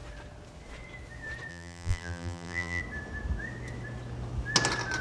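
A person whistling a short, wavering tune of quick notes, over a low steady hum. A few sharp knocks or clatters near the end.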